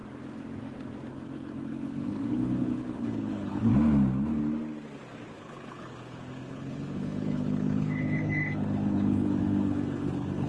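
Liberty Walk-tuned Nissan GT-R's twin-turbo V6 with Akrapovič exhaust running at low speed, revved up and down a couple of times about two and a half to four and a half seconds in, loudest on the second rev. It then settles into a steady, fuller drone as the car drives slowly on.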